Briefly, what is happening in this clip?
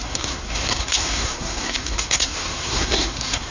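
Kitchen scissors snipping through cooked snow crab legs: a string of irregular crisp snips and shell cracks.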